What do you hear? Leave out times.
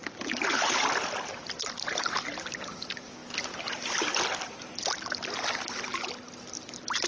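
Kayak paddle strokes: the blades dip and pull through calm river water in irregular splashes and swishes.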